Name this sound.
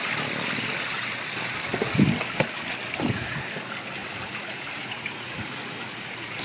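waterfall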